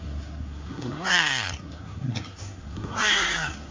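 A Siamese cat meowing strangely: two drawn-out meows about two seconds apart.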